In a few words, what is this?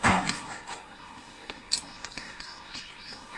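bird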